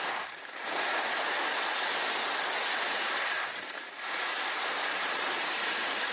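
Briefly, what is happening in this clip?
Skis carving on firm groomed snow, mixed with wind on the microphone.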